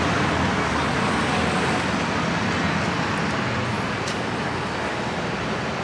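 Motor vehicle noise: a steady rush with no clear engine note, which swells just as it begins and slowly eases off.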